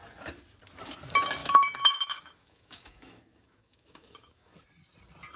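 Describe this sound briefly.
Loose broken metal pieces of a disintegrated automatic transmission (clutch plates, bands, shards) clinking and jingling against each other as the transmission blanket holding them is worked loose.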